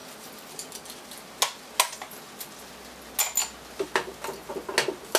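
Metal parts clinking and knocking on a steel workbench as the coil assemblies of an industrial vibratory feeder are handled: a few sharp clicks in the first half, then a quicker run of clinks over the last two seconds.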